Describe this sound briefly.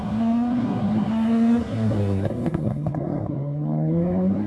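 Historic rally car engine revving up and down over and over.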